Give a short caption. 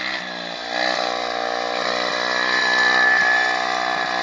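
Small 50 cc dirt bike engine revving up and down as it is ridden around a rough track, its pitch rising and falling with the throttle.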